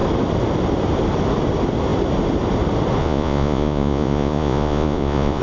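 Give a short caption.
Small piston engine of a 1938 Piper J-3 Cub at low landing power, heard through heavy wind rush on an outside-mounted camera through the approach, touchdown and ground roll.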